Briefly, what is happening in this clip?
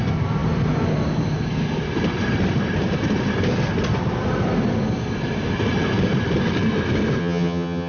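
Locomotive-hauled passenger train of ÖBB coaches rolling past close by as it departs.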